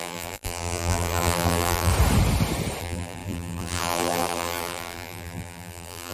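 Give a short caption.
Small sea waves breaking and washing up a pebbly shore, swelling and fading in several surges.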